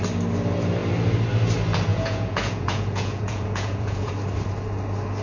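Tarot cards being shuffled by hand: scattered light clicks and taps of the cards against each other, over a steady low hum.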